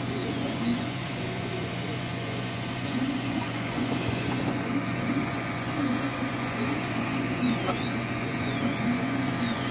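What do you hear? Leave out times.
MakerGear M2 3D printer printing a part: its stepper motors whine in repeated rising-and-falling sweeps as the print head moves back and forth, over a steady whir of cooling fans.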